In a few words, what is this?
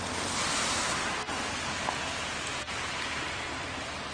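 ambience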